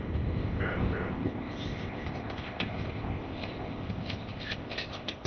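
Origami paper creasing and crinkling under the fingers, with a run of sharp crackles and a tap near the end. About a second in, a horn toots twice briefly over a low steady rumble.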